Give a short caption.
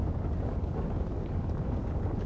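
Log fire burning: a steady low rush with faint scattered crackles.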